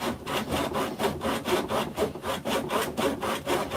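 Fine-toothed woodworking hand saw sawing back and forth in quick, even strokes, cutting into plywood, a material the saw is not meant for.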